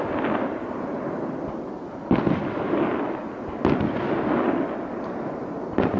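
Aerial firework shells bursting: four sharp bangs a second or two apart, each trailing off in a long echoing rumble.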